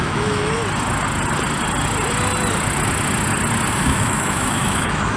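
Low, steady rumble of a ChS4T electric locomotive and its passenger train approaching from a distance, with a steady high-pitched buzz over it that cuts out about four and a half seconds in.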